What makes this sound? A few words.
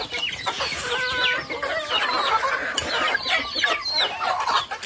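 chicken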